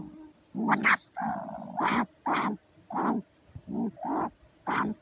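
A marten growling in short repeated bursts, roughly two a second, with one sharper, louder burst about a second in.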